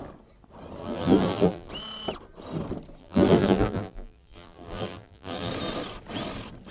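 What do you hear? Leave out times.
Vaterra Ascender Blazer RC rock crawler's 35-turn brushed electric motor and geartrain whining in stop-start bursts as it crawls up a rock step, with clicks and knocks in between.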